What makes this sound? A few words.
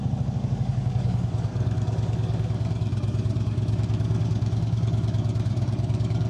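motorcycle engine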